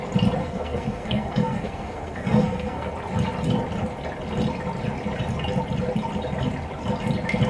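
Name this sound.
bathtub drain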